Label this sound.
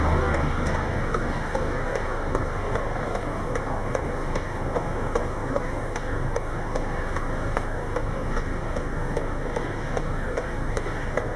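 ticking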